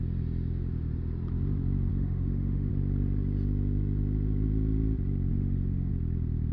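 Motorcycle engine running steadily at low revs while riding slowly in traffic, its note shifting slightly about four and a half seconds in.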